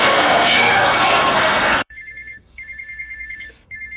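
Loud crowd noise with voices cuts off suddenly about halfway. A phone then rings with a trilling two-tone ring, in bursts of half a second to a second with short gaps.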